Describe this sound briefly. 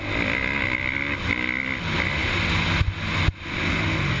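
Motocross dirt bike engine heard from on board, its revs climbing and falling again and again as it races around the track, with a few brief sharp drops in sound along the way.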